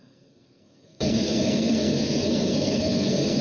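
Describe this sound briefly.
Pneumatic rivet hammer driving a hot steel rivet.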